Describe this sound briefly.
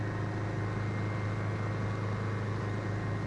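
Schweizer (Hughes) 300C/269C helicopter heard from inside the cockpit in flight.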